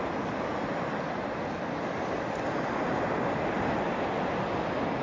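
Steady rush of North Sea surf breaking along the shore.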